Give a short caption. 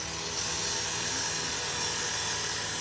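Firefighter's gas-powered rotary saw running steadily at full speed, its blade cutting into the metal body of a garbage truck with a constant high grinding hiss over the engine's hum.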